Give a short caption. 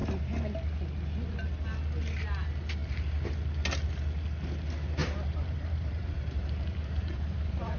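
Gas burner fed from an LPG cylinder running under a cooking pot: a steady low rumble, with a few scattered clicks and knocks over it.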